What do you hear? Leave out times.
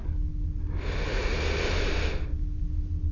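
Close-miked, slowed breathing.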